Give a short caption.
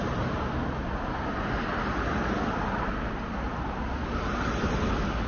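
Road traffic on a city street.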